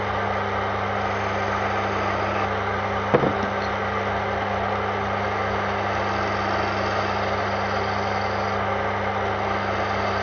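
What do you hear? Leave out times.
Wood lathe running steadily with a low motor hum while a hand chisel cuts at the spinning wooden chess piece, the cutting noise swelling and easing. A few short sharp clicks stand out over the hum.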